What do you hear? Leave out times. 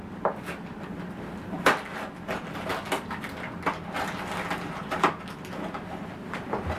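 Cardboard box being torn open by hand: rustling and ripping of the flaps, with several sharp tearing cracks.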